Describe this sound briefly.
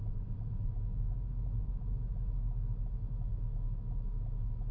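A car driving, recorded from the car: a steady low rumble of engine and road noise, with a faint steady tone running under it.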